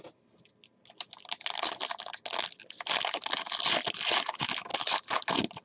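A foil-wrapped 2011 Gridiron Gear trading-card pack being crinkled and torn open by hand: a dense run of crackling that starts about half a second in and stops near the end.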